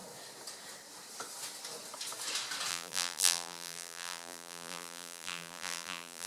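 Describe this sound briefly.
Paper being handled and written on: a run of short scratchy rustles and scrapes.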